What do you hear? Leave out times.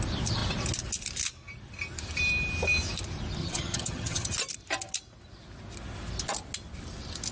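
Vise-Grip locking pliers and a threaded-rod slide hammer being handled and clamped in place, with irregular metallic clinks, clicks and rattling.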